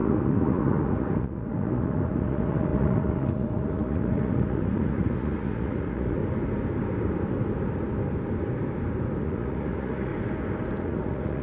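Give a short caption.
Twin turbofan engines of jet airliners at takeoff power, a steady roar with a held whine.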